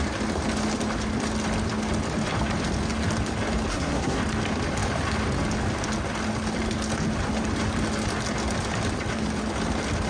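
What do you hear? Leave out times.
A boat engine running with a steady hum under a constant rush of water, with a few sharp knocks.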